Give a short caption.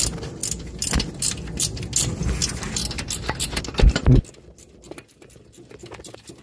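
Ratchet and socket clinking and clicking against metal in irregular strokes as a bolt on the A/C compressor is worked loose.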